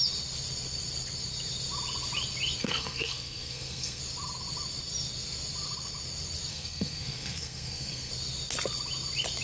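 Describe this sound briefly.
Fresh cassava roots being snapped from their stems and dropped into a woven basket: a few sharp knocks and snaps.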